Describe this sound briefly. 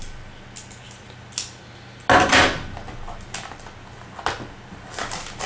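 Plastic shrink wrap on a trading-card blaster box being picked at and torn open, crinkling in short, irregular bursts.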